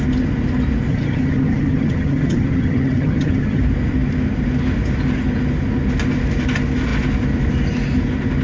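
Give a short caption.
Steady low rumble and hum inside the cabin of a stationary airliner, the engines and air conditioning still running.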